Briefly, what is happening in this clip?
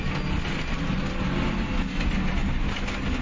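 Steady engine and tyre noise of a vehicle driving on a wet road, heard from inside the cabin.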